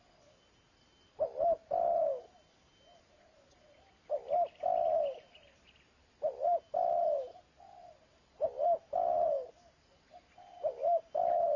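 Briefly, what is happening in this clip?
Spotted dove (tekukur) cooing.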